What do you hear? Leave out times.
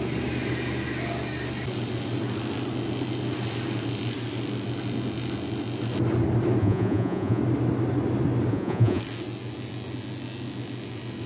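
TIG welding arc on a cracked aluminium alloy wheel rim, a steady hiss over a constant low hum.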